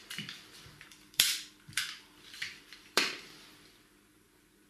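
A few sharp clicks and knocks as parts of a small metal model Stirling engine and its alcohol lamp are handled and set down, the two loudest about a second and a half and about three seconds in.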